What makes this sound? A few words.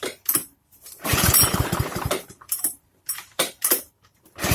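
lawn mower engine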